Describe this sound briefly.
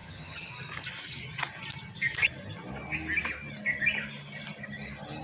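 Small birds chirping and twittering.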